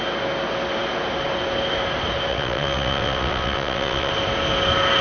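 Diesel yard switcher locomotive idling: a steady engine drone with a high steady whine over it, growing a little louder near the end.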